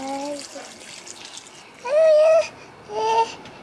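A toddler babbling in three short pitched vocal sounds, the loudest about two seconds in, over a faint trickle of water poured from a watering can onto soil.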